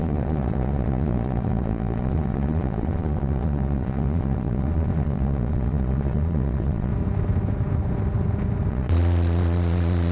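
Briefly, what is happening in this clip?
DJI quadcopter's motors and propellers running in flight, heard from the camera on board.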